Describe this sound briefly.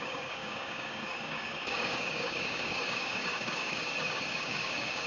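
Metal lathe running, its boring tool cutting the inner bore of a pillow block housing: a steady machine noise with a constant high whine.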